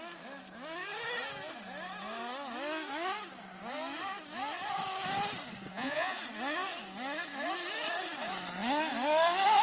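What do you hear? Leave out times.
Two 1:8-scale RC buggies, a Thunder Tiger EB4 and a Carson Specter, racing around, their motors' whine rising and falling over and over as they accelerate and slow down, with a steady hiss underneath.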